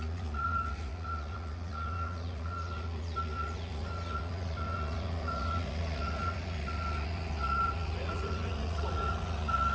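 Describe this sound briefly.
Forklift reversing alarm beeping in one steady tone at an even rate, over the low rumble of the forklift's idling engine, with a few short knocks.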